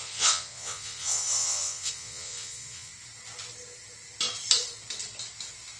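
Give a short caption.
Salt heating in a saucepan, stirred and scraped with a wooden spoon: a dense, gritty scraping rattle.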